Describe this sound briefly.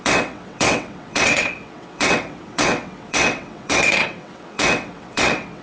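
Hand hammer striking red-hot steel bar on a steel anvil, each blow ringing. A few scattered blows come first.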